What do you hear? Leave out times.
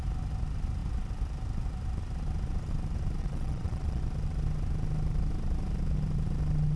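Low rumbling background noise from a night-vision trail camera's microphone, with a faint steady whine.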